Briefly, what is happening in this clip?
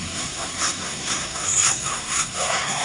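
Hacksaw cutting through a rubber plant stem with steady back-and-forth strokes, severing an air-layered (marcotted) branch from the parent plant.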